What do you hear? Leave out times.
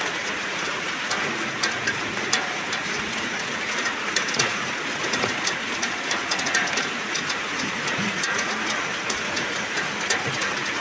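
Steady rain falling, with many sharp drop ticks scattered through it.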